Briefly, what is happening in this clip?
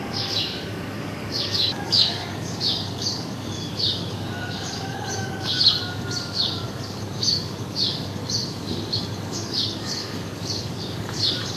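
Birds chirping outdoors.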